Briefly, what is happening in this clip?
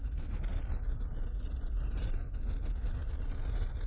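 Suzuki Jimny driving on an unpaved dirt road, heard from inside the cabin: a steady, deep rumble of engine and tyres on the rough surface.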